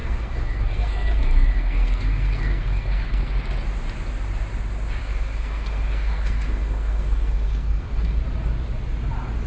Neipi Rd., Su'ao Township - soundwalk
Next to the pier, Through a variety of small factories, Into the Fish Market, Traffic Sound, Hot weather
Suao Township, Yilan County, Taiwan, July 2014